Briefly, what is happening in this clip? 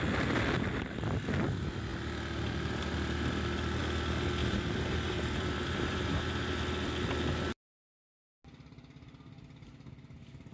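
Riding on a motorcycle: wind buffeting the microphone over the motorcycle engine running.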